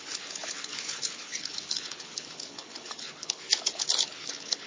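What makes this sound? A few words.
tool handling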